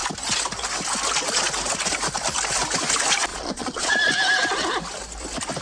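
Several horses moving about with hooves clattering, and one horse giving a wavering whinny lasting under a second about two-thirds of the way through.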